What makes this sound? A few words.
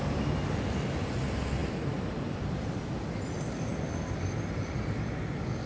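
traffic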